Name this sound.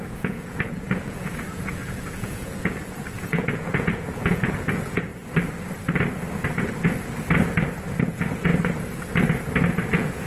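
fireworks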